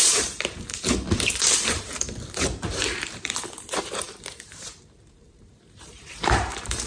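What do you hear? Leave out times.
Hands kneading, pressing and stretching glossy slime mixed with clay and glitter, making dense runs of small sticky clicks in bursts, with brief pauses between handfuls.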